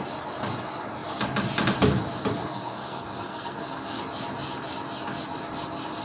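Handheld eraser rubbing back and forth across a whiteboard, wiping off marker writing: a steady scrubbing made of many quick strokes.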